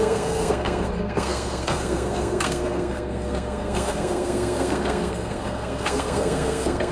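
HP LaserJet M725 copier at work on a two-sided copy job, its document feeder drawing the original through to be scanned: a steady mechanical hum with occasional short clicks.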